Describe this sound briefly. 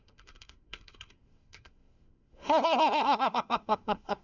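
Typing on a computer keyboard, a quick run of keystrokes.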